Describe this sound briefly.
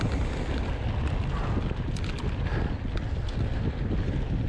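Steady wind rumble on the microphone of a camera carried on a moving bicycle at race speed, with scattered light clicks and rattles.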